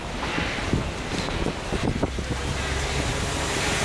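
Wind on the microphone over city street noise. Several sharp knocks come in the first half, and a steady low hum sets in a little past halfway.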